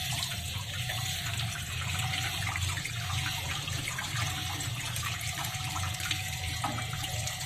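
Tap water running onto an opened mud crab as hands rinse mud from its shell and body, the stream splashing with small ticks of handling, over a steady low hum.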